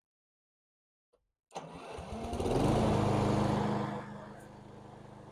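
Craftsman walk-behind lawn mower's engine spun by its 12 V electric starter running off a 20 V lithium battery, starting about one and a half seconds in: it spins up quickly with a rising pitch, runs loudest for a second or two, then settles lower and dies away at the end. The quick, strong cranking shows the battery supplying the starter well.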